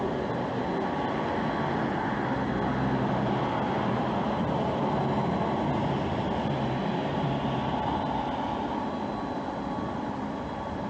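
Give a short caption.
Fairground observation-tower ride running as its ring-shaped gondola climbs the mast: a steady mechanical hum with a thin whine.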